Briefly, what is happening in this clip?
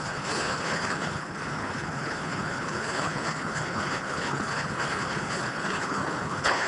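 Fire hose nozzle flowing a steady stream of water into a burning building, a constant rushing hiss of spray.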